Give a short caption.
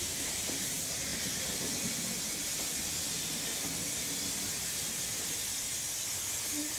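Steady, loud hiss of steam from a pair of BR Standard Class 9F steam locomotives at the head of the train, heard from a carriage window as the train gets under way.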